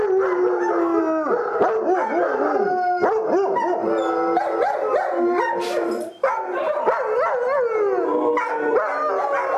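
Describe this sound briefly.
German Shepherd dogs howling together, several overlapping voices sliding up and down in pitch.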